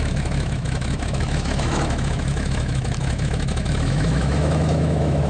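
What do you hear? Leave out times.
Cammed 350 small-block V8 of a 1983 Chevy C10, running through short 12-inch glasspack mufflers with turn-downs.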